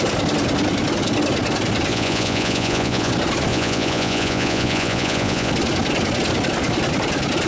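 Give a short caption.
Class 26 locomotive's Sulzer 6LDA28 six-cylinder diesel engine working hard under power, heard from the carriage behind, with the train's wheels running on the rails.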